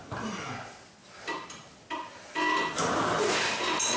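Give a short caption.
A homemade rowing machine in use: a seat rolling along a Concept2 slide rail while a universal weight machine's cable runs through its pulleys and lifts the weight stack, with each stroke. Rolling swishes rise and fall, broken by several sharp knocks.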